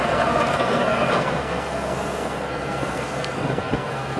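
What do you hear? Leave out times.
Takeuchi TL250 compact track loader's diesel engine running as the machine drives around, with scattered knocks and rattles.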